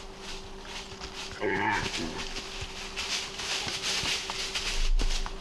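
A mortally hit whitetail doe bleating once, briefly, about one and a half seconds in as it goes down. A low thump follows near the end.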